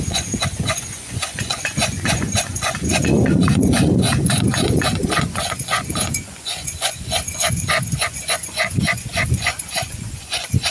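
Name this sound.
wind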